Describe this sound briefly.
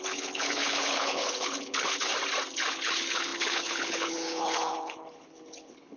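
Water splashing and sloshing as a person wades chest-deep through a pool, a dense run of irregular splashes.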